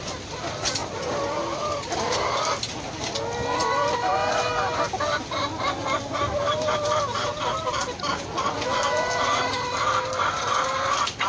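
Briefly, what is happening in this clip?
Domestic hens clucking and cackling, with many short repeated calls and quick runs of notes.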